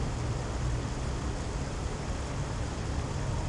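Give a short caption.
Steady outdoor background noise.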